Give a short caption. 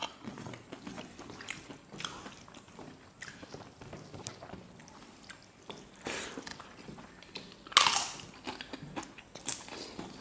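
Crisp papad (papadum) being bitten and crunched, with chewing in between: short crackly crunches scattered throughout.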